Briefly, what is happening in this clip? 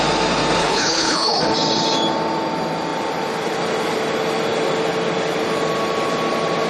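Mazak Super QT 10 M CNC turning and milling centre winding down.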